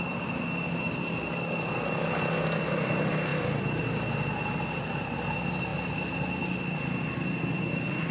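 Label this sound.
cicada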